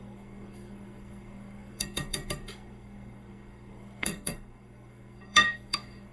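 Kitchen utensils clinking against a glass mixing bowl as cake batter is stirred and scraped. There is a quick run of about five light clinks, two more a couple of seconds later, then the loudest clink, which rings briefly, with a few soft taps after it.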